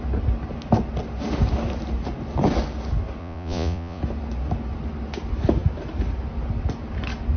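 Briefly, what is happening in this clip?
Handling noise from a pair of New Balance 550 canvas sneakers being turned and flexed in the hands: soft rustling with scattered light taps and clicks, a few sharper ones spread through.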